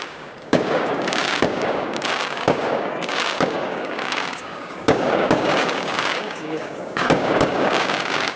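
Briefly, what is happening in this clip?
A fireworks display going off.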